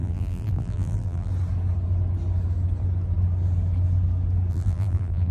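A steady low rumble that does not change, with a faint hiss above it.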